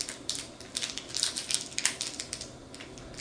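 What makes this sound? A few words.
dog chewing toy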